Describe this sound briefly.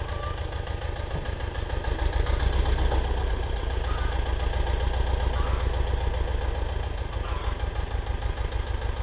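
Ursus tractor's diesel engine running under load with a fast, even knock, working a front loader.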